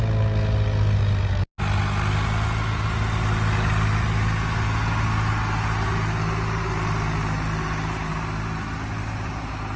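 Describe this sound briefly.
Diesel tractor engines running steadily, across several clips.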